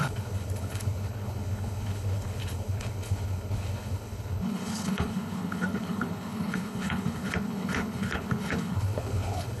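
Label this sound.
frying pan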